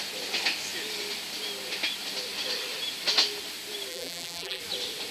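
Pigeons cooing, a steady run of short low notes repeating every fraction of a second, with a few brief high chirps over them.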